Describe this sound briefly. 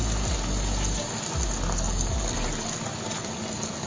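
Water poured in a steady stream from a metal vessel into a cooking pot that already holds liquid and diced vegetables, splashing as it fills.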